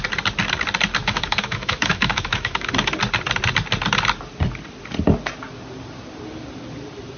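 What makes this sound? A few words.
keyboard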